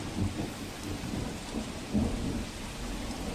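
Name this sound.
thunderstorm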